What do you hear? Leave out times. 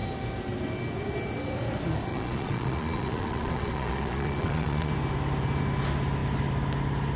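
OKK HM6300S horizontal machining center running with a steady mechanical hum.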